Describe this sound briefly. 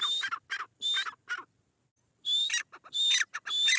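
Female grey francolin (teetar) calling.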